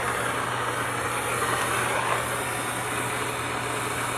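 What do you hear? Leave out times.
Handheld gas torch flame burning with a steady hiss as it heats a copper pipe and brace joint for soldering.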